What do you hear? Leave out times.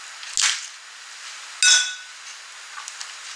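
Shell of a cooked crab cracking and snapping as its legs and claws are broken off by hand: about ten sharp cracks at irregular intervals.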